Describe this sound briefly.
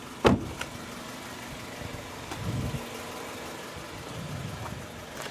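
2005 Toyota Corolla LE's 1.8-litre four-cylinder engine idling steadily.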